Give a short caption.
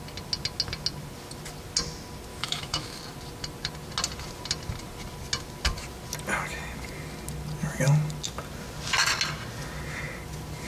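Sharp, scattered metallic clicks and clinks as small steel fuel-line fittings are handled and worked loose on a John Deere 2940 diesel engine.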